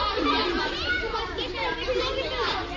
haan, grundschule, schulkinder
kids gathering in front of a school
project: : resonanzen - neanderland - social ambiences/ listen to the people - in & outdoor nearfield recordings